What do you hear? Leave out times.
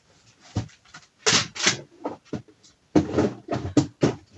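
An irregular run of knocks, clicks and rustles from rubber stamps and their storage box being rummaged through and handled.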